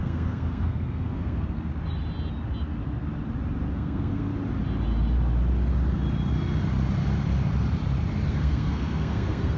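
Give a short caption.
Mixed road traffic of cars, motorcycles and a bus running and passing, a steady low rumble, with short horn toots several times.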